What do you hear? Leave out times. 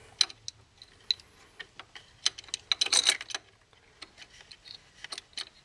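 Wrench turning a new backup-light (reverse) switch into its threads: irregular small metallic clicks and ticks.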